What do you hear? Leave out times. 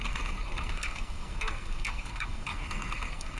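Airsoft gunfire: a rapid, irregular string of sharp clicks and snaps from guns firing and BBs striking.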